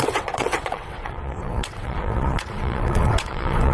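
Small-arms gunfire: a quick string of shots in the first second, then single shots spaced almost a second apart.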